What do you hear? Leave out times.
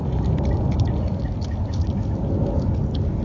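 Red fox chewing and tugging at a piece of raw chicken on grass: small irregular wet clicks over a steady low background rumble.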